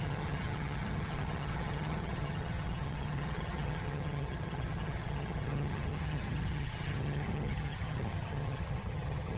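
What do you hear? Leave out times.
1969 Martin Markham Colt tractor's 1.0-litre petrol engine running steadily as it pulls a plough.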